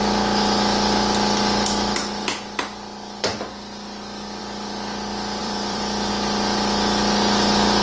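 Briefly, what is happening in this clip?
A steady mechanical hum with a few sharp metallic clicks of a hand pick working at the Torx bolt heads on a transmission case.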